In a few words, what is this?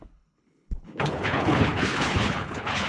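sheet metal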